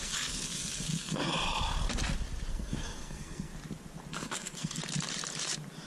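Metal tongs clinking against a camping smoker's steel grate, with a longer scrape about a second in and some crinkling of aluminium foil as a foil-wrapped tri-tip is lifted out and set down on the smoker's top.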